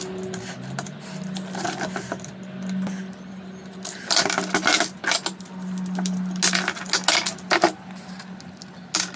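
Sharp metallic clicks and clinks as a screwdriver and small parts are worked inside an angle grinder's plastic motor housing during disassembly, in clusters about four seconds in and again around seven seconds. A faint steady low hum runs underneath.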